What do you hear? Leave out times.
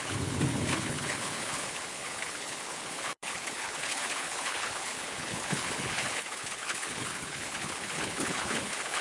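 Thunderstorm: heavy rain pouring steadily.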